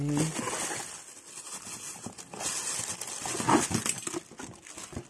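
Thin plastic bag packaging crinkling and rustling as hands unwrap a microphone accessory, with a short hum from a voice near the start.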